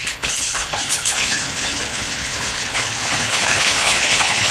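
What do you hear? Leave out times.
Battery-powered plastic toy train running on plastic track.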